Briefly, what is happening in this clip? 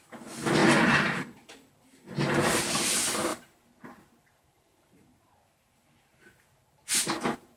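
Handling noise from paint-pouring gear on a plastic-covered table: several separate bursts of rustling and clatter.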